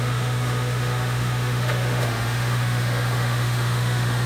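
An engine running steadily close by, a deep even hum with a faint high whine over it.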